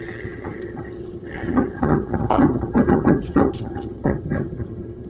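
Handling noise of a small model-engine crankshaft assembly being turned and fingered in its aluminum crankcase: soft, irregular clicks and knocks of metal parts, starting about one and a half seconds in, over a faint steady hum.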